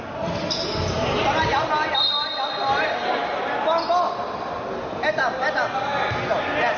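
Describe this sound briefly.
A basketball bouncing again and again on a hardwood court, with players' voices, echoing in a large sports hall.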